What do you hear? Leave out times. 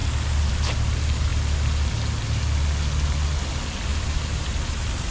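Steady splashing hiss of pond fountains spraying water, with wind rumbling on the microphone.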